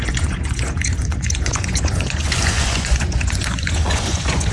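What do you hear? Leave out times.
Several puppies lapping goat's milk gruel from a stainless steel pan: a dense, irregular run of small wet lapping and slurping clicks.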